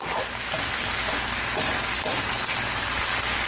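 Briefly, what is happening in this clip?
Stir-fry vegetables sizzling in a hot pan, a steady frying hiss with scattered sharp clicks and taps.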